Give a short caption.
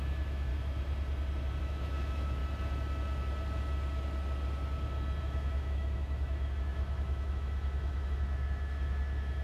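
Helicopter in steady forward flight heard from inside the cabin: a loud, constant low rotor drone with a few steady high whining tones over a rushing noise.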